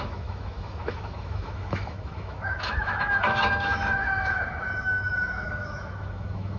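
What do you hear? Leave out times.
A rooster crowing a few times in long, drawn-out calls. In between come sharp metallic clicks and clinks from a sawmill band blade being worked off its wheels.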